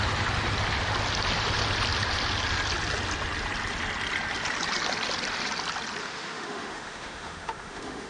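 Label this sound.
rowing boat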